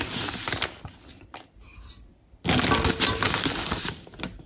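Granulated sugar poured from a glass into a stainless steel pot, a grainy hiss that stops about a second in. After a short pause, more grainy rustling for about two seconds as more sugar goes in.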